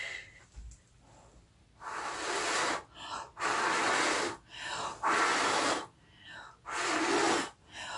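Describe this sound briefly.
A person blowing hard by mouth onto wet acrylic paint.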